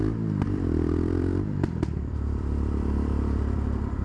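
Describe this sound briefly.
Quad bike engine accelerating through the gears, its pitch climbing and breaking at about three shifts.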